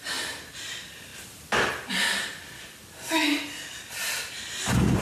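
Dumbbells and body hitting a rubber gym floor during devil presses: a sharp knock about one and a half seconds in and a heavy thud about four and a half seconds in, with hard breathing from the effort between.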